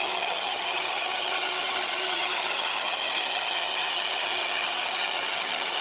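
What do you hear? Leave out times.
Intermodal freight train wagons rolling past, a steady loud rush of wheel-on-rail noise with faint high whining tones that slowly fall in pitch.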